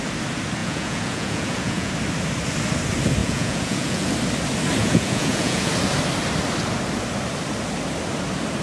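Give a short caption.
Ocean surf breaking and whitewater washing over a lava-boulder shoreline.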